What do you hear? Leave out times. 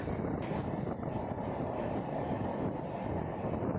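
Express passenger train running at speed, heard from on board: a steady rumble of the wheels on the rails with rushing air.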